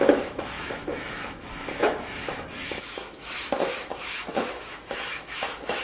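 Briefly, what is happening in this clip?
Cotton-gloved hands rubbing across a white cabinet panel to smooth self-adhesive interior film onto it.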